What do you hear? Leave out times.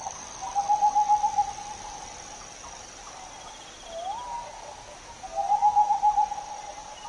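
Owl calls.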